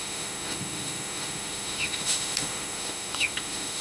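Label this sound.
bird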